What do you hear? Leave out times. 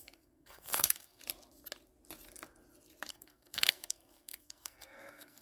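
A package being opened with scissors: scattered snips, tearing and crinkling of the packaging.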